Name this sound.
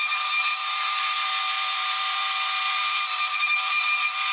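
woodworking saws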